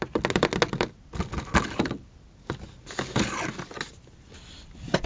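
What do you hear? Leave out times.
Hands handling a small plastic Spider-Man figure, its clear plastic stand and plastic wrapping.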